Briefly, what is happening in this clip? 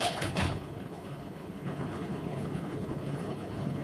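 Indesit IDC8T3 8 kg condenser tumble dryer running mid-cycle: a steady motor and drum hum, with irregular sharp clicks and knocks from the load tumbling in the drum.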